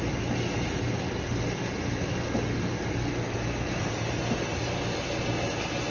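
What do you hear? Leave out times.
Steady low hum with an even hiss over it, like a fan or other machine running, with a few faint ticks.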